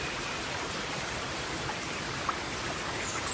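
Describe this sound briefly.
Forest ambience: birds chirping and trilling at irregular intervals over a steady background hiss.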